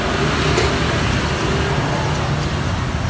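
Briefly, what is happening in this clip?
Street traffic: motor vehicles running by with a steady low engine drone.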